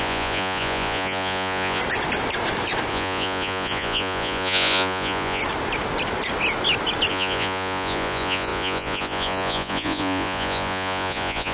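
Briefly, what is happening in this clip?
New Zealand fantail calling: a long run of rapid, thin, high-pitched chips and cheeps, coming in quick irregular bursts.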